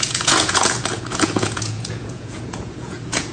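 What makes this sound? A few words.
card pack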